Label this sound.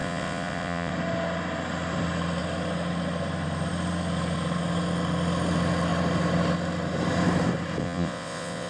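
tractor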